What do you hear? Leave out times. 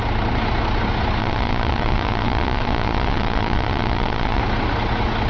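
2007 Mercedes-Benz MBE4000 inline-six diesel engine idling steadily, heard close up in the truck's engine bay.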